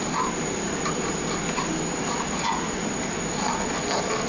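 A steady high-pitched tone, with faint scattered clicks and rustles from hands working a dynamic microphone's parts and a small tube of adhesive; the sharpest click comes a little past the middle.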